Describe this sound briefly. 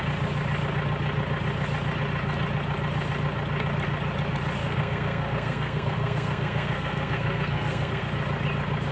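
An engine idling steadily.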